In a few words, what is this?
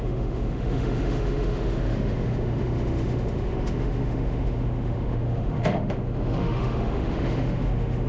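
boat engine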